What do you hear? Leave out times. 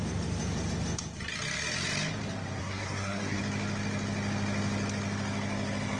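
Lincoln SA-200 welder's engine running steadily.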